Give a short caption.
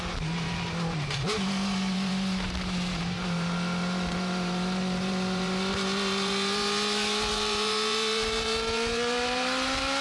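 Legend race car engine heard from inside the cockpit, running hard at speed.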